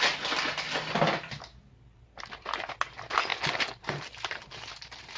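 Plastic parts bag crinkling and rustling as it is handled and opened by hand, with a short pause about one and a half seconds in.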